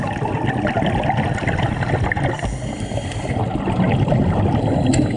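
Muffled underwater rumble and gurgling of scuba exhaust bubbles, with scattered small crackles, as heard through an action camera's underwater housing.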